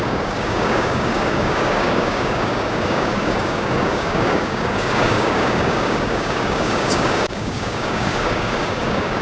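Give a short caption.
Heavy rain from a severe thunderstorm pelting a moving vehicle, with tyres hissing on the flooded road.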